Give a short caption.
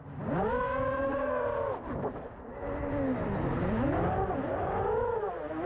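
Brushless motors and propellers of a six-inch FPV racing quadcopter heard from its onboard camera, a whine that rises and falls in pitch constantly with the throttle.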